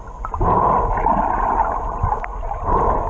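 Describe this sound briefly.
Muffled, churning water noise picked up by a camera held underwater, with irregular knocks and swishes as the housing moves through the water.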